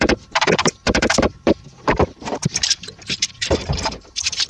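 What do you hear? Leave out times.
Glued pine door frame being assembled and clamped up.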